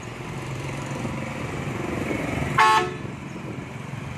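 Diesel dump truck engine running and slowly rising in level as the loaded bed tips up. A short, loud horn toot sounds a little past halfway.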